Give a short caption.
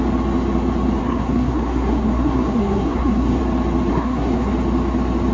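2012 Detroit Diesel DD15 inline-six diesel engine idling steadily, heard close up in the open engine bay.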